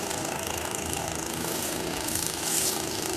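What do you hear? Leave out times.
Gas string trimmer's small two-stroke engine idling steadily while it is carried.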